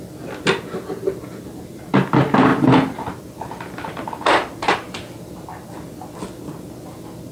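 A few sharp knocks and clatters: a quick cluster about one and a half to two and a half seconds in, then a louder pair about four seconds in, with no motor running.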